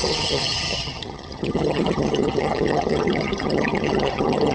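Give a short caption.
Scuba diver breathing through a regulator underwater.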